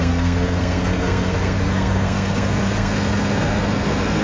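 All-terrain vehicle's engine running steadily at an even pitch as it drives slowly across snow.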